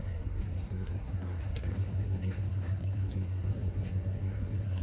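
Steady low hum, with faint small clicks and mouth sounds from eating rice by hand: fingers working rice on a plate, then chewing.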